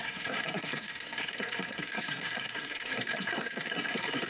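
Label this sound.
hamster wheel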